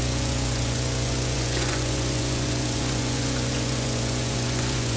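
Steady electrical mains hum with an even layer of hiss; no other sound stands out.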